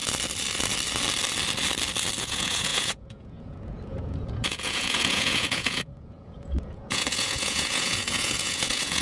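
Electric arc welding a steel chain hook onto a tractor's loader bucket: a loud, even crackling hiss in three runs, the first stopping about two and a half seconds in, a short one about four seconds in, and a longer one stopping about a second before the end.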